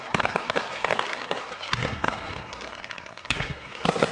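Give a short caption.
A fireworks barrage firing in quick succession: a dense run of bangs and crackling.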